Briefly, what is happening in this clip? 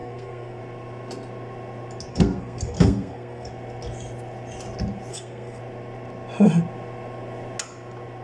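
Keyway being cut in mild steel by a sharpened high-speed-steel bit on a boring bar, driven up and down by hand through a milling machine's quill.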